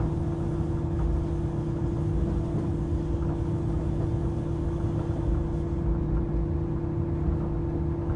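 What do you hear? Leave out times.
Inside a Hitachi-built Tokyo Monorail Series 1000 car with resistor control, running along the line: a steady hum with a held mid-pitched whine and a low rumble.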